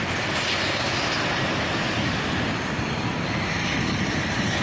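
Jet engines of a Boeing 777 twinjet as it lands on the runway: a steady, low rumble of jet noise.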